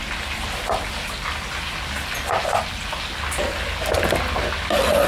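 Kitchen knife slicing tomatoes into rounds on a wooden cutting board: several separate, uneven taps of the blade on the board, then the slices scraped off the board into a plastic bowl near the end. Under it, a faint steady sizzle of fish frying in hot oil.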